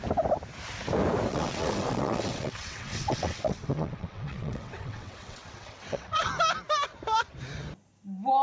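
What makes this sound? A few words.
laughter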